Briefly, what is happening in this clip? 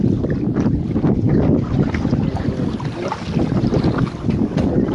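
Wind gusting on the microphone over water lapping at a small open boat's hull, with a few light knocks.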